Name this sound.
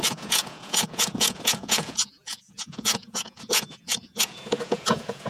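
ratchet wrench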